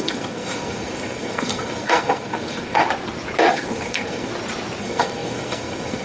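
Metal spoon knocking and scraping against a red plastic food container while spaghetti is scooped up: three sharp clicks in quick succession about two to three and a half seconds in, then a couple of fainter ticks.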